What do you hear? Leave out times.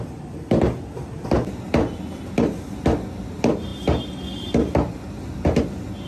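Heavy mallets pounding sesame candy dough on stone slabs, several workers striking in turn.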